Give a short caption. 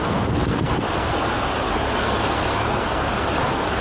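Steady rushing of a passenger ship's wake churning behind the stern, mixed with wind on the microphone.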